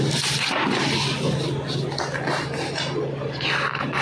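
Paper rustling as sheets and an instruction booklet are handled, with rustles about half a second in and again near the end, over a steady low hum.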